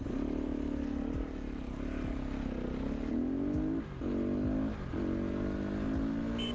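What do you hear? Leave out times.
300 cc dual-sport motorcycle pulling away and accelerating through the gears.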